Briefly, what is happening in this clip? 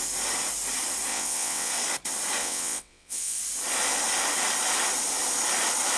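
Gravity-feed airbrush spraying thinned acrylic paint.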